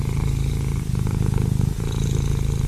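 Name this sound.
cat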